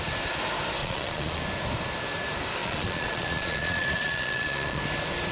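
Boeing 757-200's turbofan engines running as the airliner taxis, a steady rushing noise with a thin high whine that grows stronger about halfway through.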